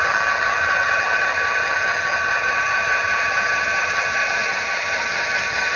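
Class 67 diesel engine sound played by an N gauge model locomotive's DCC sound decoder through its tiny speaker as the loco runs: a steady hissing whine with a few held high tones and little low end.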